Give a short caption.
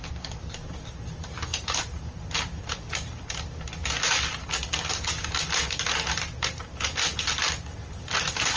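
Irregular small clicks and taps from handling makeup packaging.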